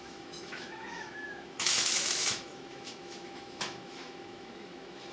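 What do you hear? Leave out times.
Electric arc welding on an iron window grill: two short bursts of arc crackle and sizzle.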